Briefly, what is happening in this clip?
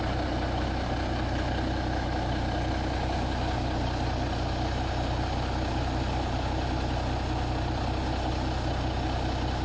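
1973 Hayes HD dump truck's 350 Cummins diesel engine idling steadily, running smoothly.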